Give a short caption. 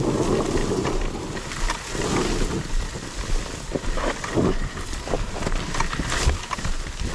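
Enduro dirt bike engine running at low, slightly wavering revs.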